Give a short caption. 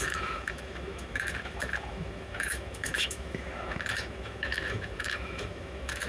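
Small, irregular clicks and taps of steel tweezers handling tiny lock pins and setting them into a pinning tray.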